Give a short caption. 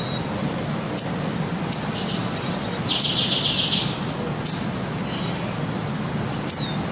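Looped recording of birdsong: sharp high chirps and a buzzy trilled call.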